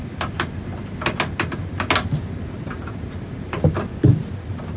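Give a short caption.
The tape mechanism of a Panasonic PV-M1323 TV/VCR combo whirring and clicking as it unthreads and ejects a VHS cassette, with a faint motor whine.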